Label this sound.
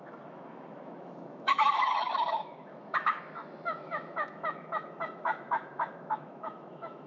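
turkey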